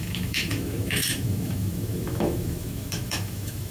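A few sharp plastic clicks and small taps as a mains plug's plastic housing and cable are handled and turned over in the hands, over a low steady background hum.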